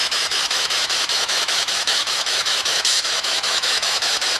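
Spirit box sweeping through radio frequencies: a steady hiss of static broken by regular clicks about six or seven times a second as it jumps from one frequency to the next.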